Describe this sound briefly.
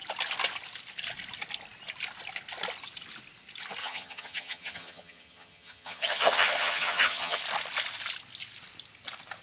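Water poured from a plastic dipper into a plastic basin several times, splashing and sloshing.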